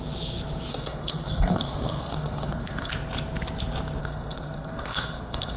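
Origami paper being folded and creased by hand: scattered soft crinkles and clicks, with one sharper snap about four and a half seconds in, over a faint steady hum.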